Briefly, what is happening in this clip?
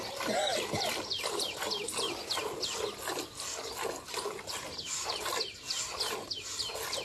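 Jets of milk squirting in a quick steady rhythm into a steel bucket partly full of milk, as a buffalo is milked by hand with two teats pulled in turn.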